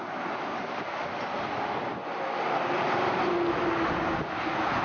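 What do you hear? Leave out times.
Road traffic passing close below: lorries and cars on a dual carriageway, a continuous rush of tyre and engine noise that swells and eases as each heavy truck goes by.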